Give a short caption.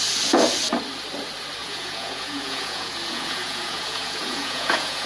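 Bitter gourd and tomato sizzling as they fry in a metal kadai, stirred with a metal spatula.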